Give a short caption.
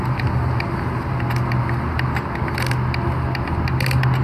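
Small electric gear motors of a Double E 17-channel remote-control excavator whirring steadily as the boom moves and the upper body swings.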